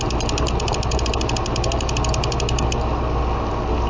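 Conventional fishing reel being cranked to reel in line, its gears and anti-reverse pawl giving a rapid, even clicking that stops about three seconds in.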